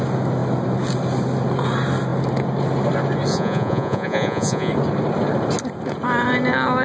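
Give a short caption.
Car driving along a road, heard from inside the cabin: steady engine and tyre road noise.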